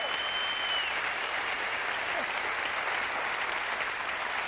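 Theatre audience applauding steadily, with a long high whistle over the clapping during the first second.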